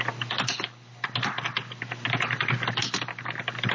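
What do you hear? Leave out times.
Typing on a computer keyboard in quick bursts of keystrokes, with short pauses between runs.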